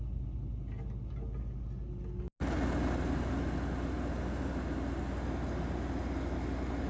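Diesel engine of a Ditch Witch RT115 vibratory plow running steadily. About two seconds in it cuts abruptly to a louder, closer engine sound with a strong hiss, the engine working hard enough that its turbocharger glows red.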